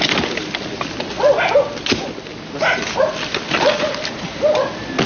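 Rustling and knocking of leaves, rubble and loose debris being moved by hand. Short pitched animal calls, most likely a bird, repeat several times through the middle.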